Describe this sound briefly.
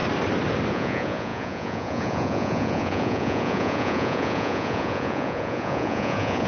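Ocean waves breaking and washing up onto a shallow sandy shore.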